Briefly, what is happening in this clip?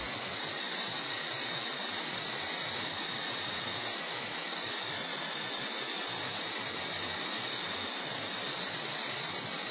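Esky Co-Comanche coaxial RC helicopter's small electric motors and rotors whirring steadily in flight. A high, slightly wavering whine sits over an even hiss.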